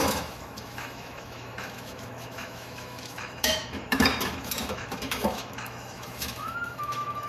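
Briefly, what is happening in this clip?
Kitchen handling sounds: dishes and utensils clattering and knocking on the counter in a few short bursts over a low steady hum.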